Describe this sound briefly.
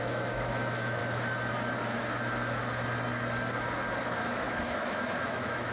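Single-disc rotary floor machine running steadily on a sanded hardwood floor, with its dust-extraction vacuum: an even motor drone with a low hum and a thin high whine held throughout.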